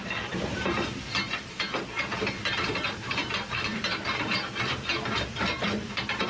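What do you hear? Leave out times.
A steam locomotive's fire being knocked out: a long steel fire iron scrapes and clatters against burning coal, clinker and grate bars in the firebox, breaking the fire down into the ash pan, in continuous irregular scraping and knocking. Under it runs a steady hiss of steam from the blower, left on to draw the fire.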